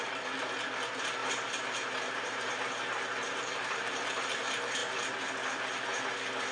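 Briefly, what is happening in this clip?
1940 Sheldon 11-inch metal lathe running under power, a steady mechanical whir of its gear train with the apron power feed engaged.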